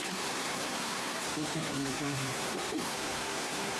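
Steady rushing of a shallow river flowing over rocks. There are a few short clicks near the start and a low voice talking faintly about two seconds in.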